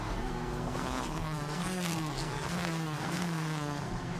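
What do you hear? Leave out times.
Volkswagen Ameo Cup race cars at racing speed.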